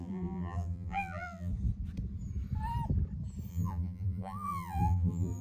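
Newborn goat kids bleating: a string of about six short, high cries that bend in pitch.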